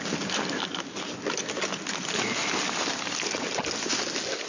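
A hiker pushing through dense dry brush: twigs and branches crackle and scrape against clothing and a backpack, in many irregular short snaps, along with steps on loose ground.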